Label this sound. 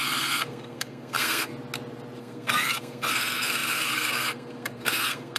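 cordless drill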